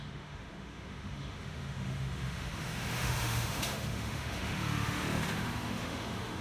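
Street traffic with motorcycles passing close by: a low engine hum that grows louder through the middle and eases off slightly near the end.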